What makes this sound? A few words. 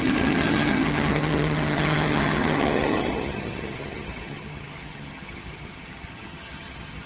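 diesel train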